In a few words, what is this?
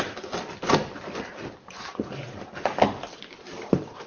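cardboard box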